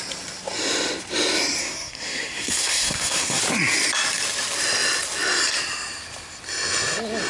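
Cattle dogs panting and sniffing as they play and wrestle, with scuffling in dry leaf litter and a couple of sharp knocks about two and a half and four seconds in.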